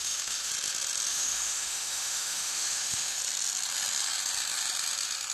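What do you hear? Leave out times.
MIG welding arc, a steady hissing crackle that runs on without a break while the welding wire is fed into the weld.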